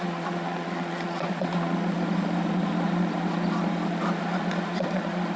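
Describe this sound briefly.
Microwave oven running on defrost with a steady electrical hum.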